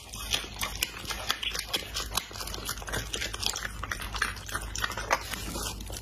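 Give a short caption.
A dog biting and chewing pieces of raw meat fed by hand, a rapid, continuous run of short clicks and smacks from its jaws.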